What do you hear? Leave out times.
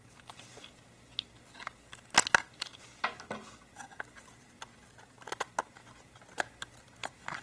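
Plastic casing of a JBL Go Bluetooth speaker being pried and pulled apart by hand: a long run of sharp plastic clicks, creaks and crackles.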